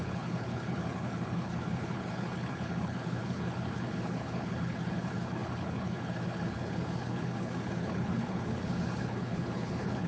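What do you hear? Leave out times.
Steady hum of a vehicle engine with road noise, as heard while driving.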